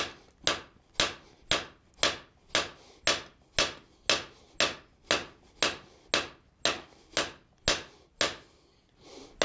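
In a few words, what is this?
hammer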